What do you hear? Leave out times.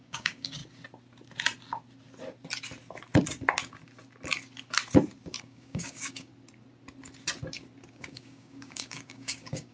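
Thin plastic deli container crackling and clicking irregularly as it is squeezed and flexed by hand to loosen the cured mold inside for demolding.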